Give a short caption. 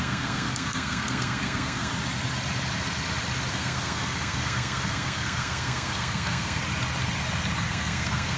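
Homemade magnet-motor rig running, its 12 V DC electric starter motor turning crankshafts and spinning neodymium magnet discs.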